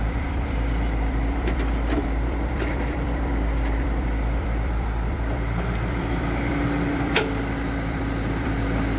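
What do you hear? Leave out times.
Tracked hydraulic excavator's diesel engine running steadily under digging load, a continuous engine drone with a held tone.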